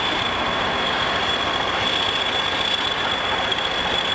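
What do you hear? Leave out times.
English Electric Class 20 diesel locomotive running as it moves slowly along the track, a steady engine noise with a high whistle that wavers slightly in pitch.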